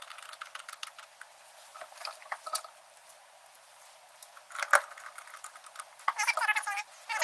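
Hand work on a furnace draft inducer motor and its housing: scattered clicks and scrapes as the motor is seated, with one sharp knock about four and a half seconds in. Near the end, squeaky rubbing as the rubber exhaust-pipe coupling is handled.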